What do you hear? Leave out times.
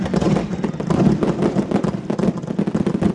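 Fireworks going off in a dense, continuous barrage of bangs and crackling.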